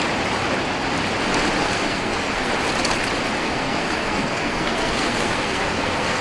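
Steady rush of fast-flowing river water, an even hiss with small flickers in level.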